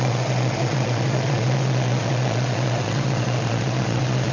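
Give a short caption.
Seaplane's propeller engine running steadily in flight, heard from inside the cabin: a loud, unchanging low hum under a broad rushing hiss.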